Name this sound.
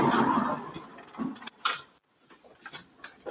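crowd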